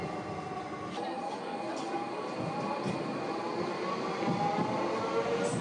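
Docklands Light Railway train accelerating, its electric traction motors giving a whine that rises in pitch in repeated steps over the rumble of wheels on rail.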